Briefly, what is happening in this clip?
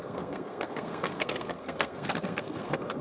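Skateboard wheels rolling over stone paving slabs, a continuous rumble broken now and then by sharp clacks of the board.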